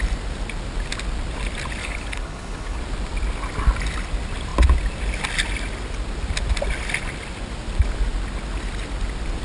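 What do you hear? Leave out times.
Sit-on-top kayak on calm water: quiet paddling and water sounds with scattered hollow knocks on the plastic hull.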